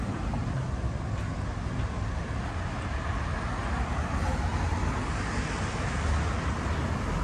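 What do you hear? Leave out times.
City street traffic.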